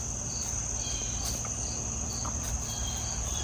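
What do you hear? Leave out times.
Evening insect chorus: crickets chirping in an even rhythm over a steady high-pitched buzz, with chickens clucking softly now and then.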